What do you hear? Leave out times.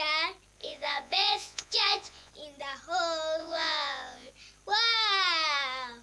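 A young girl singing alone without accompaniment, in short phrases broken by brief pauses.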